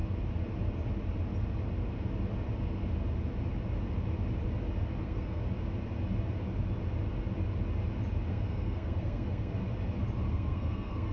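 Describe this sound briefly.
Steady running rumble of an NS VIRM double-deck electric train, heard from inside the driver's cab.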